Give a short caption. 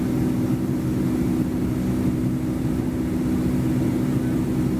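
Boeing 757-200 turbofan engines running steadily, heard inside the cabin over the wing: a constant low hum of a few steady tones over rushing air noise.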